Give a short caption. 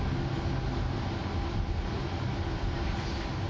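Puma 118N tram heard from inside, running along the track with a steady low rumble.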